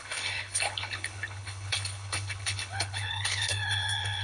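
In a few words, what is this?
knocking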